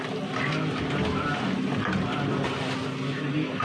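Metal spoon clinking sharply against a stainless steel cooking pot twice, about two seconds in and near the end, over a steady low hum.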